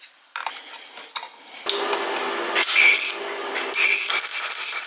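Electric arc welding: the arc crackles and sizzles steadily from about two seconds in, with a short break partway, after a few light handling clatters.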